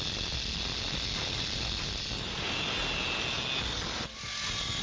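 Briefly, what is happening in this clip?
Angle grinder with a thin cut-off disc cutting into a steel bar, running steadily under load with a few brief dips where the cut eases off.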